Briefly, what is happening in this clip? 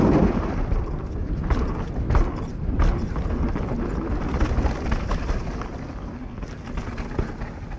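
Mountain bike descending a dirt trail: tyre rumble and wind on the bike-mounted camera's microphone, with frequent rattles and knocks from the bike over roots and bumps.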